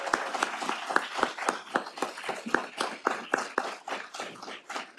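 Audience applause tapering off to a few scattered claps.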